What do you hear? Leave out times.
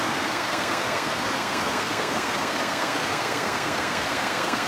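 Small woodland waterfall cascading over rocks into a creek: water running and splashing at a steady level, with no other sound standing out.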